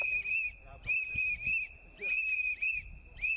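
A shrill whistle blown in short rhythmic blasts, two or three at a time, about once a second, over a low background rumble.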